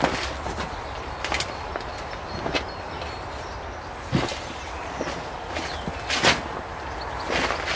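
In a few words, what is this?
spade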